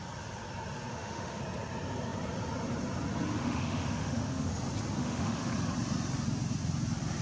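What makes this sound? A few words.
rumble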